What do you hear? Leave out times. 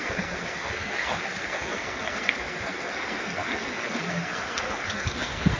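Shallow mountain river at low summer flow, running steadily over rocks with a rushing trickle.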